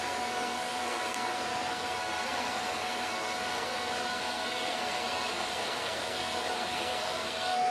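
TIG welder running an arc on a stainless steel V-band exhaust flange: a steady hiss with a steady hum-like tone that starts suddenly as the arc strikes and cuts off suddenly near the end.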